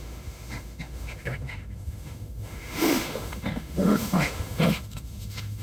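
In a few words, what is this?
puppy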